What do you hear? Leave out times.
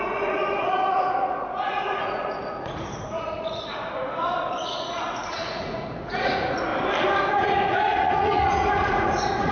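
Basketball game sound in a large gym: a ball being dribbled on a hardwood court, with players' and onlookers' voices calling out and echoing in the hall.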